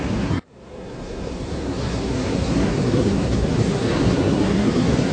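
Sea surf breaking and washing up a beach, with wind buffeting the microphone. The sound cuts out abruptly about half a second in, then fades back up to a steady level.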